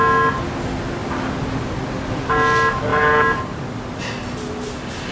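Telephone ringback tone: two short rings, a pause of about two seconds, then two more. The call is ringing out unanswered.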